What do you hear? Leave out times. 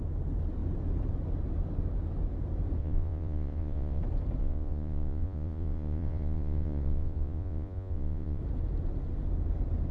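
Cabin sound of a 2005 Saturn Ion's 2.2-litre four-cylinder pulling steadily in fourth gear at about 2,500 rpm, with road noise: a constant low drone. The car shakes with a vibration that the mechanic suspects comes from a motor mount or steering rack bolts left loose after a clutch replacement.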